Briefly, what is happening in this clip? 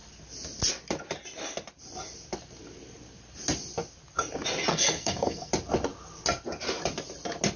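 Three black copper wires being worked into a Wago 221 three-conductor lever connector: scattered sharp clicks.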